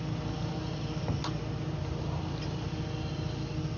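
A steady low mechanical hum with a sharp click about one and a half seconds in.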